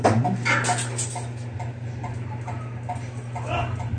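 Perfume atomizer spritzing onto a cardboard box, short hissing sprays in the first second and a half.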